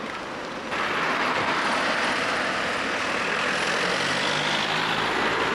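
Road traffic: cars driving past on the village street, a steady tyre and engine hiss that rises suddenly about half a second in.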